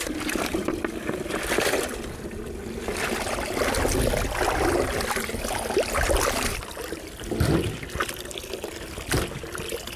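Tap water running into a large aluminium pot while hands slosh and rinse raw chicken pieces in it, with constant splashing and trickling. Two sharper thuds come near the end.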